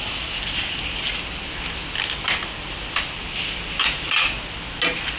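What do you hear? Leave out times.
Pot of moong dal with moringa leaves simmering, with a steady bubbling hiss.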